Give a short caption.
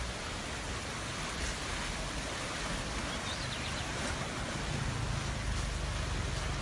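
Muddy flash-flood water rushing, a loud steady wash of noise.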